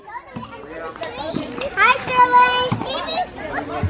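Young children's voices at play outdoors: high-pitched calls and chatter, with one longer held call about two seconds in.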